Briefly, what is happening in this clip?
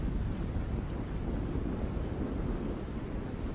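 Steady rushing noise of floodwater, with a deep rumble of wind buffeting the microphone.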